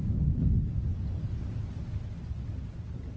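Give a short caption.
Rain hiss with thunder.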